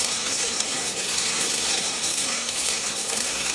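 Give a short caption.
Stick welding arc from a 7018 electrode run uphill on a vertical (3G) joint.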